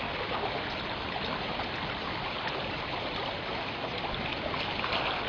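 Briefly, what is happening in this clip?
A steady rushing noise like running water.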